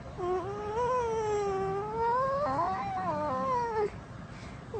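A cat giving one long, wavering yowl lasting about three and a half seconds, rising and falling in pitch, then a short call near the end.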